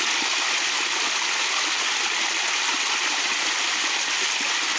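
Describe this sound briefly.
Small stream running over rocks and falling into a shallow pool, a steady unbroken rush of water.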